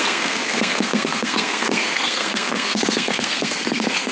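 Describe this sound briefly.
Steady rain falling.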